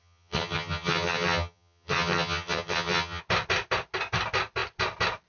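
Plastic bag crinkling in rapid short bursts, several a second, starting about half a second in, as a cat noses at it.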